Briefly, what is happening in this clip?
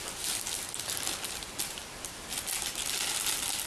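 Plastic bags crinkling and rustling on and off as bagged accessories are handled and taken out of their box.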